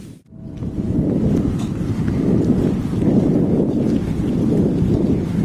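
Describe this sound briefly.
Wind buffeting the microphone: a steady, gusting low rumble with no voices.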